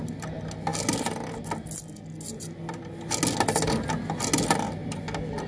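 Coins clinking and rattling at a coin-operated kiddie ride's coin slot as two coins are fed in, a run of irregular small metallic clicks.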